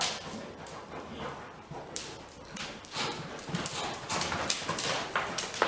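Icelandic horse's hooves striking the dirt footing of an indoor arena as it is ridden: an irregular run of soft thuds and clicks, busier and louder in the second half.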